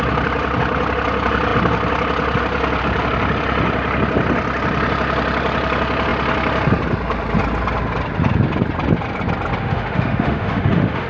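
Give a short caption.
Tugboat's diesel engine running steadily, its note shifting several times as the engine speed is changed while manoeuvring to come alongside a barge.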